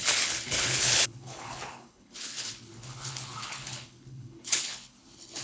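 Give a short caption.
Crinkling and rustling of a plastic piping bag being handled and squeezed.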